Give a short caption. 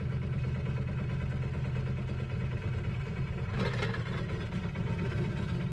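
Lister SR1 single-cylinder diesel engine of a 1979 Smalley 5 mini excavator running steadily while the digger works.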